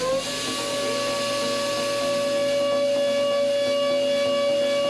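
DATRON CNC milling spindle whining as it finishes spinning up. The pitch rises and levels off about half a second in, then holds steady and high as the end mill works the metal disc, with a steady hiss underneath.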